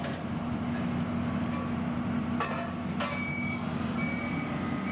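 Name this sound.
fire truck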